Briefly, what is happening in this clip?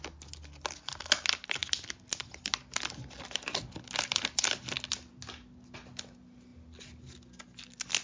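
A trading card pack wrapper being torn open and crinkled, along with cards in plastic holders being handled. It sounds as an irregular run of crackling, rustling strokes.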